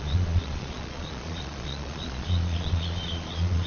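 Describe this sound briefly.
Birds calling.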